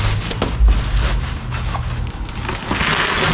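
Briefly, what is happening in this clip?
Clear plastic wrapping crinkling and rustling as a new chrome wheel and tire is pulled out of it, with a few sharp crackles and clicks.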